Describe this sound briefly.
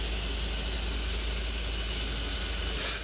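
Hand hammer striking a red-hot steel plier blank on a small anvil block.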